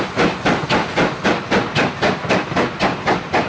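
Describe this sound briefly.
GWR Modified Hall steam locomotive No. 6989 'Wightwick Hall' working a train past, its exhaust beats coming in a fast, even rhythm that fades gradually as the coaches pass and the train draws away. The coach wheels rumble.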